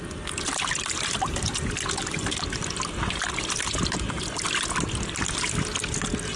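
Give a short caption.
Muddy water sloshing and splashing in a plastic bucket as a hand moves among live snakehead fish, in irregular splashes.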